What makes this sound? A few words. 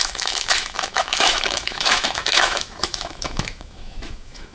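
card pack wrapper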